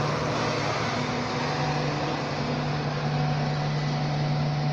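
Steady mechanical hum of trains at a station, with a low drone that holds one pitch throughout.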